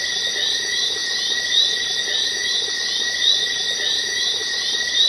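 Tropical rain-forest night chorus of insects and frogs: steady high-pitched trilling with short chirps repeating two or three times a second.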